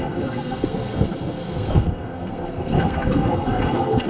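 Underwater rushing and bubbling from a scuba diver's exhaled air.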